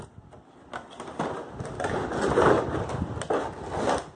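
Cardboard box and clear plastic packaging scraping and crinkling as a packed toy set is slid out of the box by hand, with a few small knocks; loudest a little past the middle.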